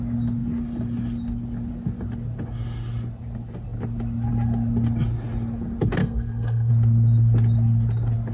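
Hands working at a BMW X5 E70's dashboard: scattered small clicks and scrapes, and two sharp knocks close together about two-thirds of the way through. A steady low hum runs underneath, swelling a little near the end.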